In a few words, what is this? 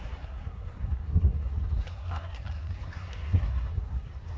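sea waves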